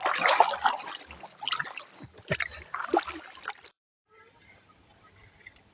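Paddle strokes in calm lake water from a canoe: the blade dipping and pulling with irregular splashes and drips, about one stroke a second. The sound drops suddenly to faint hiss about three and a half seconds in.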